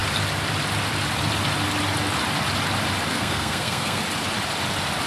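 Small rock waterfall splashing steadily into a koi pond, a continuous even rush of water. A faint low hum sits underneath and fades out about halfway through.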